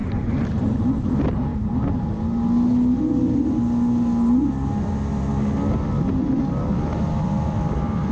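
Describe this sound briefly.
Yamaha SuperJet stand-up jet ski's engine running at speed, its pitch going up and down with the throttle, over the rush of water spray.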